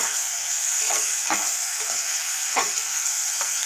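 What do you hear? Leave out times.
Chopped onion sizzling in hot oil and ghee in a pressure cooker as it is stirred and sautéed: a steady hiss with scattered sharp clicks from the stirring.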